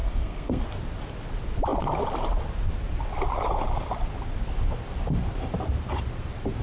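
A hooked snook splashing at the surface beside the boat while being played on a fly rod: two splashes, about one and a half and three and a half seconds in, with faint water sloshing between.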